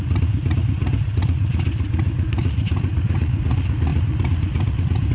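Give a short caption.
Harley-Davidson Iron 1200's air-cooled 1200 cc V-twin engine running through an aftermarket Vance & Hines exhaust while riding.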